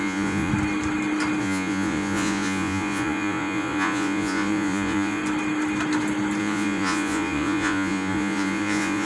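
Steady low hum with a few scattered light clicks and taps, from budgerigars moving about and pecking in a wire cage.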